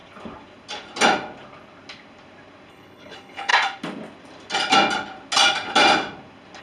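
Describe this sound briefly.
Plates and dishes clinking and clattering as a dishwasher is unloaded and the dishes put away: scattered sharp knocks with short ringing.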